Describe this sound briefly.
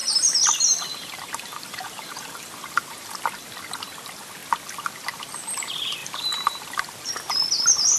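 Small rocky stream trickling and gurgling softly over stones.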